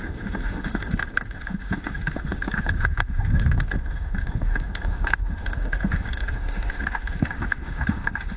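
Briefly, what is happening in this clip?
Underwater sound picked up through a camera's waterproof housing: a steady low rumble of moving water with scattered sharp clicks and a faint steady high tone.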